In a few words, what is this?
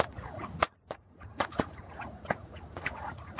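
whip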